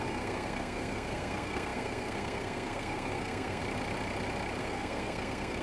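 2014 Mercedes-Benz C300 engine idling steadily, with its bank-two exhaust cam back in time.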